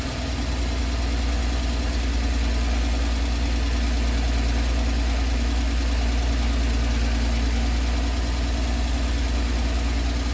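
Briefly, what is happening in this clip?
1950 Dodge Power Wagon engine idling steadily, heard from inside the cab.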